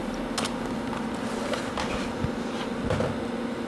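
Steady machine hum with a few single computer keyboard keystrokes spaced about a second apart.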